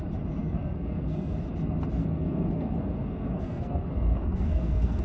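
Cabin noise inside a Ryanair Boeing 737 taxiing after landing: steady jet engine hum over a low rolling rumble, with a faint whine. The deep rumble grows louder about three and a half seconds in.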